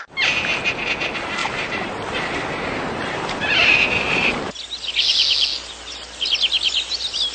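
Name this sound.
bird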